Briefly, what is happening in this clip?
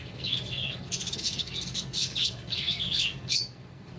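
A flock of budgerigars and other small aviary birds chirping and chattering in quick, overlapping calls, with only brief lulls, over a steady low hum.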